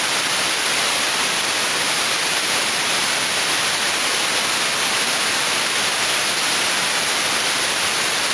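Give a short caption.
A steady, even hiss like static, with no rise, fall or rhythm in it.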